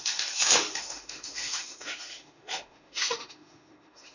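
Trading cards being handled on a glass counter: a dry rustling slide of cards for about two seconds, then two short flicks.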